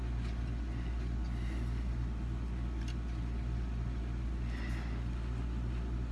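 Steady low background hum with a faint click about three seconds in.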